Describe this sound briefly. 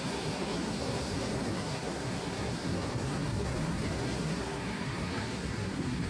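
Ocean surf breaking on a sandy beach, a steady wash that swells and fades as each wave comes in, with a few louder breakers.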